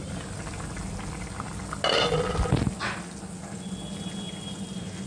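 Chicken gravy boiling softly in a covered steel pot, with one sharp clink of the glass-and-steel lid about two seconds in and a lighter knock about a second later.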